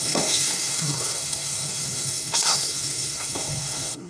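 Onions sizzling in hot oil in a pan, stirred with a spoon, with a few sharp clinks of the spoon against the pan. The sizzle cuts off suddenly near the end.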